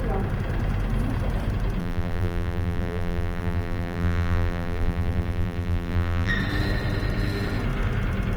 Musée d'Art Moderne et Contemporain, Strasbourg, Frankreich - Musée d'Art Moderne et Contemporain, Trames alternées
a work of kinetic art by Julio Le Parc, called Trames alternées. A polished dented metal disc kinked backwards along the middle line, rotating around an axis in a box with stripe patterns on its walls, creating changing patterns on the surface of the metal. Note the sound of the escalator in the background. Recorded with an Olympus LS 12 Recorder using the built-in microphones
France métropolitaine, France